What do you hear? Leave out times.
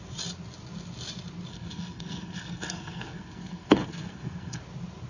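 Small scissors cutting through the paper government warranty seal on a wooden cigar box: a faint, scratchy cutting with a few sharp clicks.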